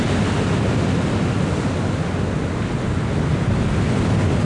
Soundscapes > Nature
Stormy sea on the island of Elba. Taken in a sheltered spot. What a spectacle!
beach, coast, ocean, sea, stormy, water, wave